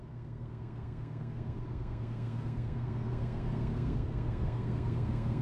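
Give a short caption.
Outboard motor of a boat running under way, a steady drone with the rush of water along the hull.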